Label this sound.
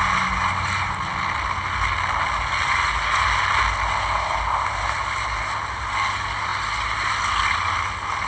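race cars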